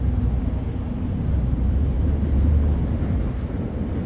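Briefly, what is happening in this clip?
Road traffic passing close by.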